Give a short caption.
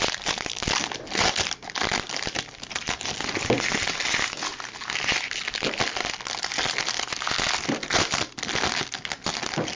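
Foil wrappers of 2019 Bowman Baseball Jumbo card packs being torn open and crinkled by hand: a continuous crackling rustle with many sharp crinkles.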